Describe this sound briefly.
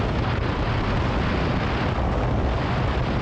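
Loud, steady wind rush buffeting the microphone of a motorcycle riding at highway speed, around 80 to 100 km/h, with the bike's engine running underneath.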